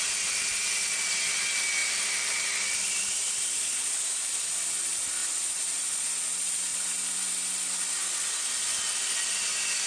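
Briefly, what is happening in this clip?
Homemade belt grinder grinding the edge of a steel axe head cut from an old circular saw blade.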